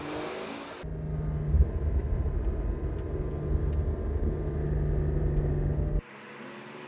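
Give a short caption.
Porsche 718 Cayman GTS 4.0's naturally aspirated flat-six engine running hard, in cut-together takes: a loud, deep, steady engine note that drops in and out.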